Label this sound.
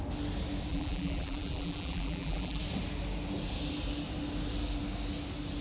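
spray gun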